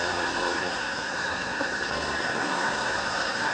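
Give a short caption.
Honda Odyssey FL350R's single-cylinder four-stroke engine running hard, its pitch rising and falling repeatedly as the throttle is opened and eased off.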